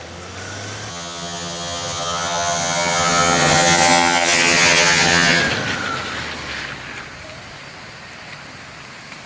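A car drives past through water on a flooded road: its engine and tyre hiss grow louder to a peak about halfway through, then the engine note drops in pitch and fades as it goes by.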